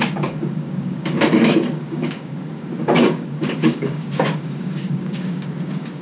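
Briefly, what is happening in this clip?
Scattered knocks and clatters of tools being rummaged through and handled while a torque wrench is fetched, over a steady low hum.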